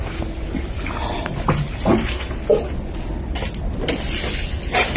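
Water splashing onto plant leaves and soil in a pot, with scattered small knocks and one sharp knock near the end.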